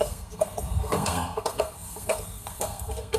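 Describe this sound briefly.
Hand tapping an M5 thread into an aluminium fishing-reel frame.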